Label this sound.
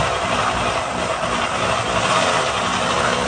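electric winch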